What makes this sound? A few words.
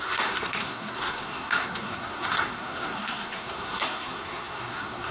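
playing cards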